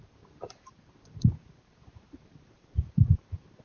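A few short, soft clicks and knocks picked up by a computer microphone in a video call: a single, sharper knock about one and a half seconds in, then a quick run of three near the end, with faint room tone between.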